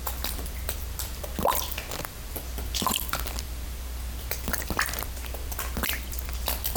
A simple sound of drops into an underground slate quarry, with a small sizzle sound when water reflux into calcite concretion.